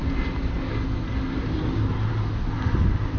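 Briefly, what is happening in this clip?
Engines running steadily outdoors, a low pitched hum that holds throughout.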